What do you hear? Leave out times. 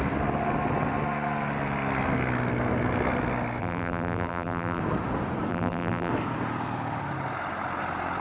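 Massey Ferguson 35X tractor's three-cylinder diesel engine running hard and loud.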